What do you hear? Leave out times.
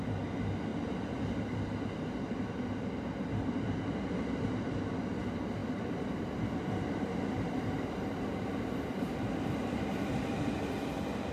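JR 285 series Sunrise Express sleeper train pulling out.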